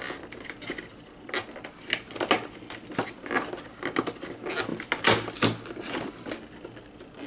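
Cardboard advent calendar box being handled to open one of its compartments: a run of irregular light clicks, taps and rustles, with a sharper knock about four and a half seconds in.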